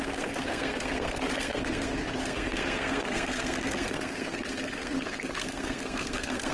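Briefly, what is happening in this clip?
Mountain bike rolling fast down a dirt singletrack: tyre noise on the ground, the rattle of the bike and a steady buzz.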